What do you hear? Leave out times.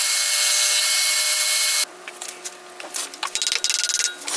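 Scheppach DECO-FLEX scroll saw running steadily as its blade cuts a notch into a plywood impeller hub.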